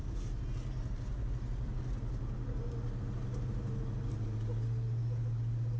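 1966 Dodge Dart GT driving at a steady speed, heard from inside the cabin: a steady low engine drone over tyre and road noise. About two-thirds of the way through, the drone turns steadier and slightly louder.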